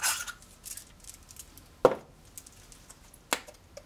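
Spice containers and a measuring spoon being handled over a small saucepan: a brief rattle at the start, a solid knock about two seconds in, and a sharper click about a second and a half later.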